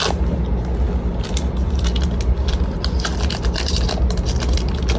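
Foil wrapper of a Topps baseball card pack crinkling and tearing in the hands as it is worked open, with a louder rip near the start and scattered crackles and ticks after. The pack is proving hard to open.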